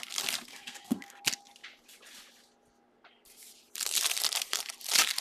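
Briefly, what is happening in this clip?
Foil trading-card pack wrappers being torn open and crinkled by hand, one pack after another.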